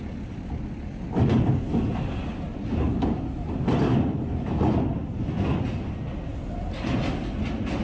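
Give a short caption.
Vehicle engines running and moving.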